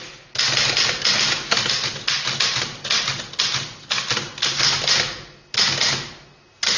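Typewriter keys struck in rapid runs of clicks, broken by short pauses, with a longer pause near the end: a statement being typed up during an interrogation.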